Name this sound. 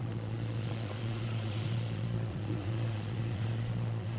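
machine hum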